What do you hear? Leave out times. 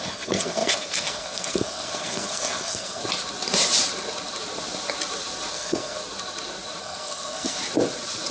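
Shoes being handled and shifted about on a wooden floor: scattered light taps and brief brushing rustles of fabric and soles.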